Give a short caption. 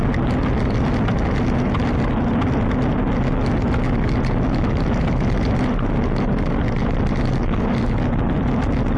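Loud, continuous riding noise from a bike on the move: a steady low drone mixed with rushing wind on the microphone, unchanging throughout.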